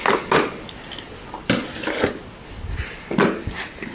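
Light clicks and taps of wooden coloured pencils being handled on a table, a handful of separate knocks spread over a few seconds.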